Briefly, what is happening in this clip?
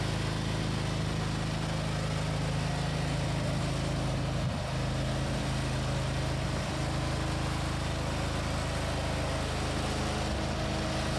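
Engine of a FlexiRiser pump-puller trailer running steadily at a constant speed, with a couple of short knocks late on.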